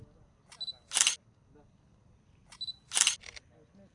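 Sony A7 III camera focusing and firing twice: each time a short high focus-confirmation beep, then the shutter click about a third of a second later. The second time the shutter clicks twice in quick succession.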